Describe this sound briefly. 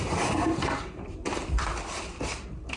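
A cardboard box being opened and unpacked by hand: the lid folded back and the packaging rustling and crinkling, with scattered knocks and taps as the box and its contents are handled.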